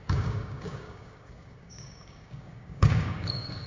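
Basketball bouncing on a hardwood gym floor: two heavy bounces about three seconds apart, each echoing around the hall. A thin high squeak comes in near the end.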